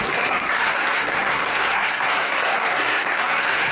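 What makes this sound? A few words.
audience applause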